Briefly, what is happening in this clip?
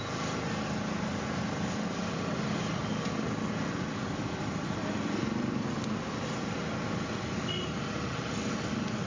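Steady hum of an engine running nearby, over general road-traffic noise, holding constant in pitch and level.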